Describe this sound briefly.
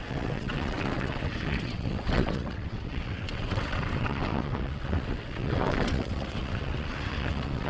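Wind buffeting a helmet-mounted GoPro 7's microphone on a fast mountain bike descent, over the rumble of tyres rolling on loose hardpack dirt. The Giant Reign 27.5 mountain bike clatters over bumps and rocks in frequent short knocks.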